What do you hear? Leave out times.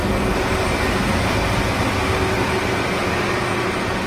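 Steady hum of a car ferry's machinery heard from inside the vessel.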